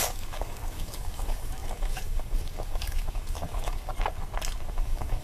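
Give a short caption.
A person biting into and chewing food close to the microphone: many small crunching clicks.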